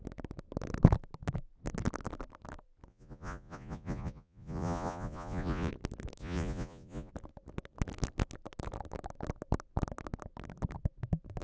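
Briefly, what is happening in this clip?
Silicone-bristled ear pick brushed slowly into and around the grilles of a stereo recorder's two microphone capsules, giving close, rumbling scratches in uneven strokes with short pauses between them.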